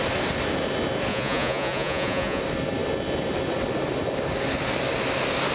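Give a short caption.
Electric motor and propeller of an RC plane heard from its onboard camera in flight: a steady hum under a constant rush of noise.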